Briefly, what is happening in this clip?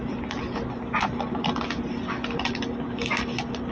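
A sheet of paper being handled, folded and creased by hand into a paper airplane: irregular short crinkles and taps, about ten of them.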